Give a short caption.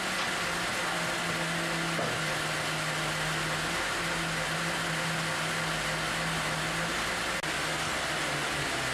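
Horizontal band sawmill running and sawing through a log: a steady, loud machine noise with motor tones that shift in pitch.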